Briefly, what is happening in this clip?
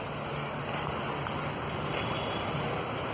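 Crow cawing outdoors.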